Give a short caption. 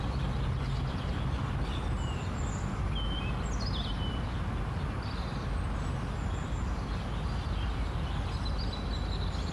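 Outdoor ambience of birds chirping: many short, high chirps and quick falling whistles scattered over a steady wash of background noise.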